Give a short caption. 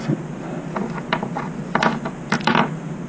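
Irregular clicks, taps and rattles of small hardware being handled: the screw, square washer and wing nut of a Scotty transducer mounting arm being worked into place by hand.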